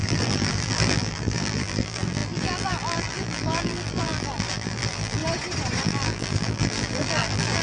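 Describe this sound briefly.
Steady rumble of a moving ride along a forest road, with scattered knocks and indistinct voices.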